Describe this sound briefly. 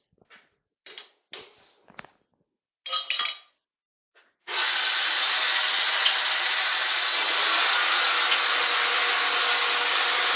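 Metal clinks and knocks as a plate is set and clamped in a Warner & Swasey turret lathe's chuck.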